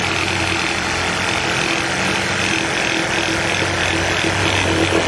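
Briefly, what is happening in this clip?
A Hyper Touch 6.5-amp corded reciprocating saw running at full speed, its blade sawing through a birch limb.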